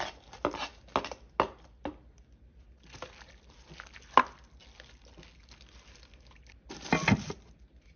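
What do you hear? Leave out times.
Kitchen clicks and knocks of utensils and cookware being handled.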